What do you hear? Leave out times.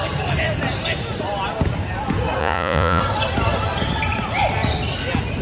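Basketball game sounds: a ball dribbled on a hardwood court, sneakers squeaking, and players and spectators calling out.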